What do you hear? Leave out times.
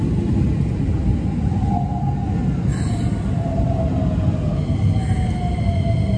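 Keikyu New 1000 series electric train pulling into the station and braking: wheels rumbling on the rails, louder as it draws alongside, with a motor whine that slides down in pitch as it slows.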